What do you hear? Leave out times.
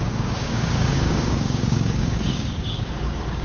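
Honda Click 125i scooter being ridden along a road: its single-cylinder engine running steadily under road and wind noise, with no change in speed.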